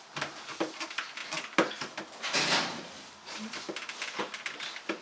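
Plastic clicks, knocks and scraping from the cartridges and housings of a Barrier under-sink water filter being handled and unscrewed in a sink cupboard, with a longer rustle about two and a half seconds in.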